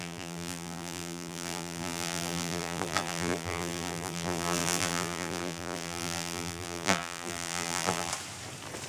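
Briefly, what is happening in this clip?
Horses walking through fallen branches and dense undergrowth: a steady rustle of leaves brushing against horse and rider, with sharp twig snaps now and then.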